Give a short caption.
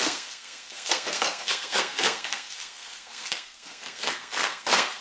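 Plastic bubble wrap crackling, rustling and tearing in quick irregular crackles as it is pulled and cut away from a set of steel exhaust headers.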